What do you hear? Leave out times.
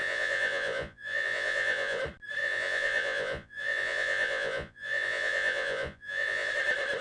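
A short horse call repeated as a loop.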